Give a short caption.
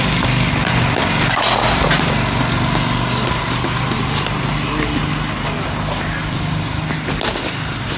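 A cricket bat striking the ball in net practice.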